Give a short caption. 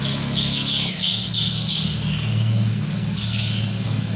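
Small birds chirping repeatedly in short calls throughout.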